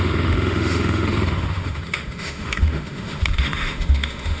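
Quad (ATV) engine idling, then shut off about one and a half seconds in; after that only a few light clicks and knocks.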